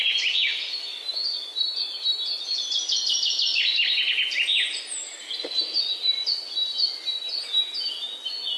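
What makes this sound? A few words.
bird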